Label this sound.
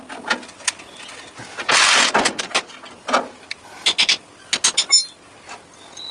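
impact wrench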